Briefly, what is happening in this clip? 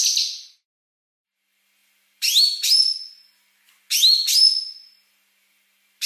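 Female blue-masked leafbird (cucak kinoi) calling fast and densely. Three buzzing trills.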